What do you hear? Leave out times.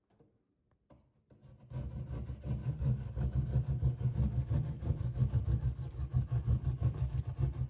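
Drywall jab saw cutting a round vent hole through ceiling sheetrock. It comes as two long spells of rapid sawing strokes.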